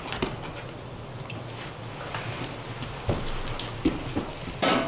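Wood stove being tended: scattered light knocks and clicks of wood and metal, then near the end a louder metallic clank with a short ring as a fire tool is set back on its iron stand.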